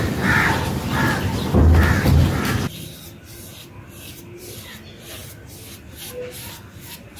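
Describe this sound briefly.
Mallard ducks quacking several times.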